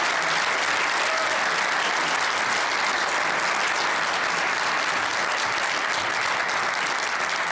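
Audience applauding, a steady patter of many hands clapping that thins and fades near the end.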